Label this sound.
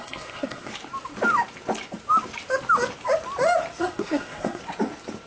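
puppy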